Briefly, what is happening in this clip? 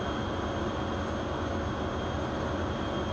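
Industrial machinery of a waste transfer facility running after being started from its control panel.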